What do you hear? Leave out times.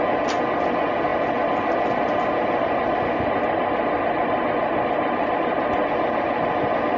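Lionel 4850TM Trackmobile O gauge model running along three-rail track, a steady mechanical running noise.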